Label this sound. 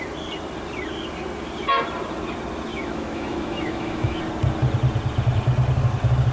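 train horn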